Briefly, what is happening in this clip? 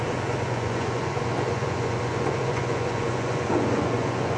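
Steady hum of a 1997 Harrison M550GH engine lathe's drive, left running with the spindle braked to a stop while the speed is being changed.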